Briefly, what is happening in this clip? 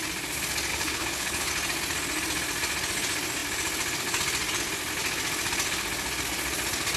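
Compressed-air paint spray gun hissing as paint is sprayed, over a steady machine drone.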